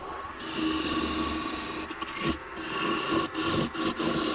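Grizzly Pro curved skew chisel cutting a spinning oak spindle on a wood lathe. The scraping shave of wood comes in about half a second in and carries on with several brief breaks.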